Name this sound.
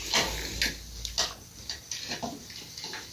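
dishes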